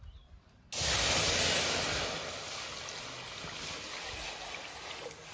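Water poured from a plastic mug into a hot aluminium kadai. It starts suddenly about half a second in with a loud hiss and splash as it hits the hot metal, then settles into a steady pouring rush.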